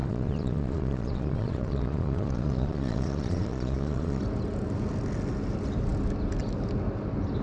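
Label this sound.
motor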